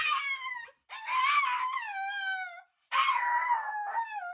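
Small tan short-haired dog howling and yowling, three drawn-out howls with brief pauses between them, each sliding down in pitch at its end.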